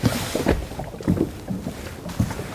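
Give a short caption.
Small boat drifting with its engine off: water slapping against the hull and scattered low knocks.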